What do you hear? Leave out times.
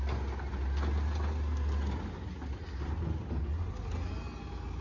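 Natural-gas automated side-loader garbage trucks running, with a heavy low engine rumble and a whine that rises and falls as they pull away and work.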